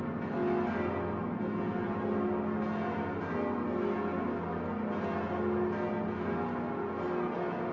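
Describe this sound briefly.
The swinging bells of Notre-Dame de Paris cathedral rung together in plenum, the Grand Solemnel peal. Many bells of different pitches strike over and over, their tones overlapping in a dense, continuous clangour, with a large bell swinging close by.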